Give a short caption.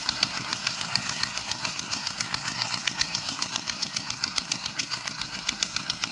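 Two-wheel walking tractor's single-cylinder diesel engine running steadily with an even rapid chugging, while the tractor drives its steel cage wheels through flooded paddy mud.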